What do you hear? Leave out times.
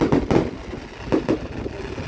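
Aerial fireworks bursting and crackling, many sharp bangs in quick, irregular succession.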